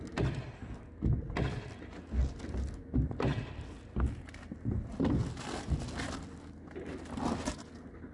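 Irregular thuds and sharp knocks on a plywood roof deck as people kneel and move on it, handling a roll of peel-and-stick roofing membrane. About a dozen hits, uneven in spacing and loudness.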